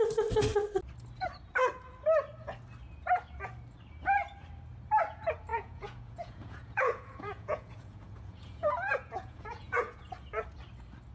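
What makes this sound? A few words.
dog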